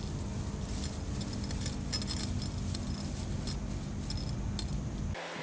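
Small metal tag on a Yorkshire terrier's collar jingling irregularly as the dog noses about, over a low wind rumble on the microphone. Near the end both cut off suddenly and give way to quieter room sound.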